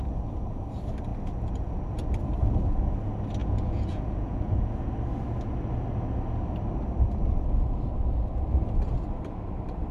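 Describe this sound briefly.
Truck driving on a road, heard from inside the cab: a steady low rumble of engine and tyre noise.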